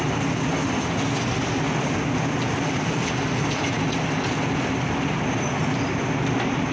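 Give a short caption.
Steady rain falling on wet pavement, with a low, steady engine drone underneath.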